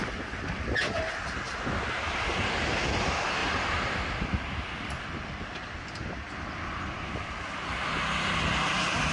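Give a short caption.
Mini excavator's diesel engine running steadily while its hydraulic boom lowers the bucket to the ground, mixed with road traffic.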